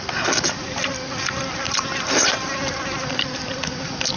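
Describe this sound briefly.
Close-up eating sounds: chewing with wet lip smacks and clicks, and two louder breathy sounds.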